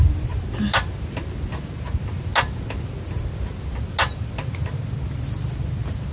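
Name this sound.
ticking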